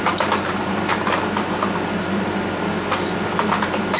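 Typing on a computer keyboard: irregular key clicks, a quick run of keystrokes at the start and scattered ones after. A short high beep comes near the end.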